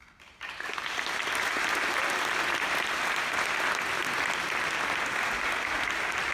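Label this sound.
applause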